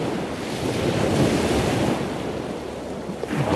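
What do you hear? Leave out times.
Sea waves washing on the shore with wind.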